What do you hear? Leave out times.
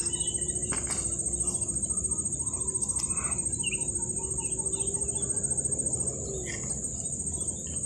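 Swamp-side ambience: a steady high-pitched insect drone with scattered short bird chirps.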